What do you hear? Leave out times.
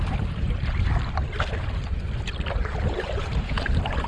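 Wind rumbling on the microphone over river water rushing around a paddled inflatable kayak.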